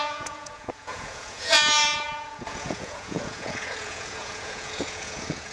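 ALCO RSD-16 diesel locomotive sounding its horn in two blasts, one at the start and a second about one and a half seconds in, each under a second long. After them comes the steady noise of the approaching train, with scattered clicks.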